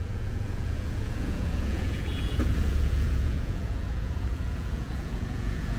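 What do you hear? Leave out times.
Street traffic on a wet road: vehicle engines passing close.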